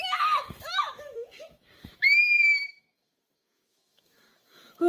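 A child's high-pitched screams: one at the start and a second about two seconds in, with gliding vocal noises between them, then a short vocal sound near the end.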